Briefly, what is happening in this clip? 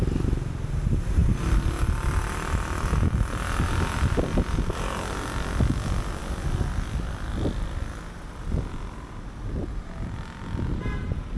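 Road traffic passing.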